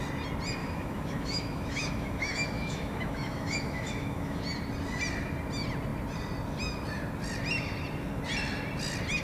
Kumtähden kenttä, Helsinki, Finland - Spring evening seagulls gathering
Seagulls gathering in the park, it is spring time in Helsinki.
Light evening traffic on the background.
Manner-Suomi, Suomi / Finland, 13 April 2021